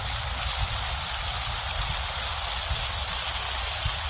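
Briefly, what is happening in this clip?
Steady rain falling on leaves: an even hiss with a low rumble underneath.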